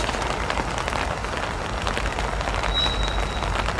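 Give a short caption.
Steady rain falling, a dense fine patter of drops, with a steady low rumble beneath it from the diesel locomotive approaching on the curve.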